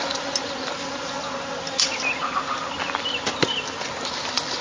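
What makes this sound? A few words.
rooster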